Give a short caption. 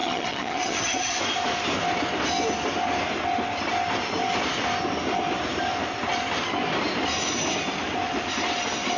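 Freight train's container wagons rolling past, wheels clattering over the rail joints with brief high squeals now and then. Over it a level-crossing alarm bell rings steadily in an even, pulsing beat.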